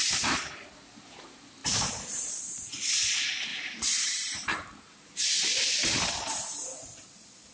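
Compressed air exhausting from the pneumatics of an automatic high-frequency PVC bag welding machine as it cycles: about seven sharp hisses, each starting suddenly and fading within a second.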